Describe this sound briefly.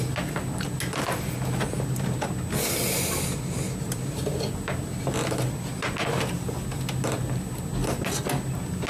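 Hands handling parts inside an open desktop computer case: scattered light clicks and taps of metal and plastic.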